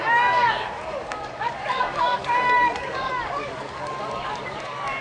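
Spectators' high-pitched shouts and calls of encouragement at a water polo game, loudest about half a second in and again around two and a half seconds in, over the steady background of the pool crowd.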